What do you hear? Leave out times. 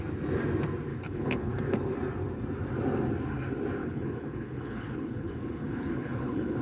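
A motor vehicle's engine running steadily, with scattered light clicks as plastic fuses in the car's fuse box are handled.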